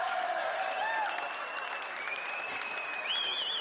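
A crowd applauding, with a shrill whistle over it from a man whistling with his hand to his mouth. He holds a long steady note that flicks upward about a second in, then higher notes, and breaks into a warbling trill near the end.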